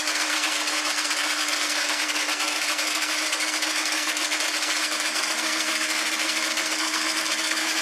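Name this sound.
snowmobile engine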